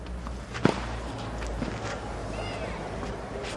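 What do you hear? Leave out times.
Tennis rally on a clay court.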